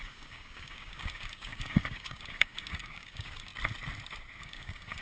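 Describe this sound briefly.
Mountain bike riding fast down a dirt forest trail: continuous tyre rumble and rattle of the bike, with wind on the microphone. Several hard thumps as the bike hits bumps.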